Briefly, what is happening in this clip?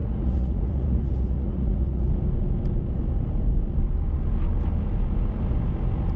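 A car driving along a road: steady road and engine noise, strongest in the low end, with a few faint ticks.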